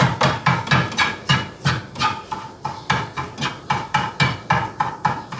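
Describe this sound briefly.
A spatula chopping and scraping scrambled egg in a non-stick frying pan, breaking it into small pieces.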